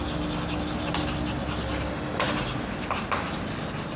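Chalk writing on a blackboard: faint scratching of chalk strokes, with a few sharper taps as the chalk strikes the board.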